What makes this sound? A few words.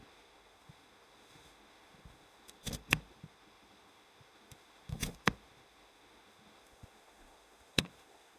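knife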